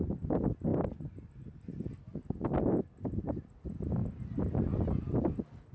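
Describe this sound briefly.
Several people talking in a language the transcript did not catch, in uneven bursts of speech.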